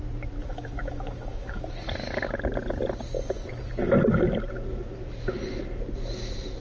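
Muffled underwater sound picked up through an action camera's housing: a steady low hum under faint clicks and water gurgling, with one louder gurgling burst about three and a half seconds in.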